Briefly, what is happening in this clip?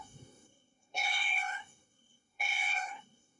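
A cat meowing over and over.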